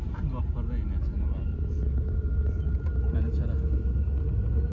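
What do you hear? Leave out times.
Steady low rumble of a car's engine and tyres heard from inside the moving car.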